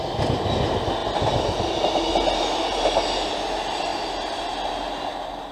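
Class 158 Express Sprinter diesel multiple unit passing and drawing away on the rails, with a run of wheel clicks near the middle. Its sound fades toward the end.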